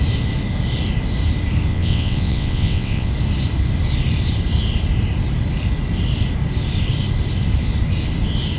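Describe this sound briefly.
Outdoor ambience: birds chirping over and over, with a thin, steady high tone and a low, steady rumble underneath.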